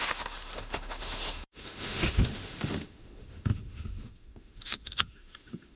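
Handling noise: rustling, then a few separate knocks and clicks as a soda can and a plastic bag of lures are moved about on a cooler.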